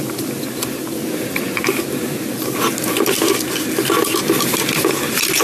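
Hard plastic Transformers Beast Hunters Megatron action figure being handled, its parts giving faint clicks and small rattles: a few single clicks at first, then a busier run of clicks in the second half.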